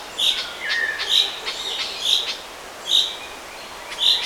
Lithuania, Utena, crossroads in the wood
windy day, some biking through local area
25 June 2011, 14:30